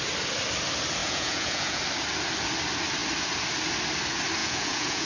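Water pouring over a low weir waterfall into a shallow pool: a steady rush.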